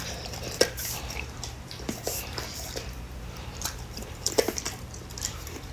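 A dog chewing a piece of steak: faint, irregular wet smacks and clicks of its mouth, a few sharper ones about half a second in and around four seconds in.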